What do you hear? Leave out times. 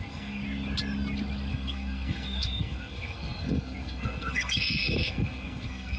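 Wild birds chirping and singing, with two short buzzy trills, over a steady low hum.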